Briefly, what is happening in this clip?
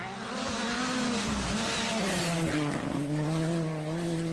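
Rally car engines at high revs.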